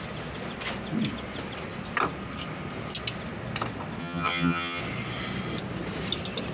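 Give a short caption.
Scattered metal clinks and knocks of hand tools being handled, a socket and extension being fitted to a ratchet.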